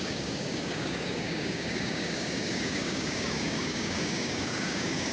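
Steady rushing outdoor background noise, even and unbroken, with no distinct events.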